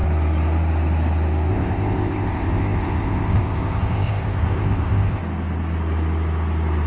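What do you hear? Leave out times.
Diesel engines of a Hitachi EX100 wheeled excavator and a UD Nissan dump truck running together while the excavator works: a steady deep engine hum, its level easing and picking up a few times as the excavator loads.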